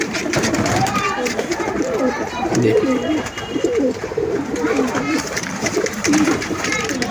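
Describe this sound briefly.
Domestic pigeons cooing, many low, wavering coos overlapping one another.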